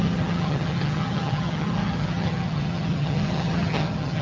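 Steady low rumble of a nearby idling vehicle engine in street traffic, with one light click about four seconds in.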